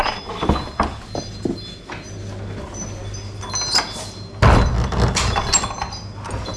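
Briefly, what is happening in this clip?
A shop door being opened and handled.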